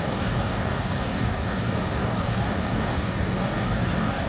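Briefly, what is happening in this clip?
Steady low rumble of a car's cabin on the road.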